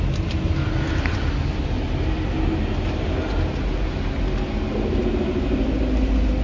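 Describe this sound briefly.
Light truck's diesel engine idling steadily, heard inside the cab as a low, even rumble.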